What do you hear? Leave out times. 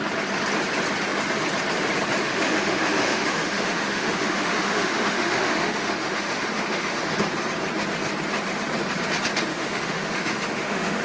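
Tractor-driven RHB0870 small round hay baler running steadily off the tractor's PTO shaft, with the tractor engine running.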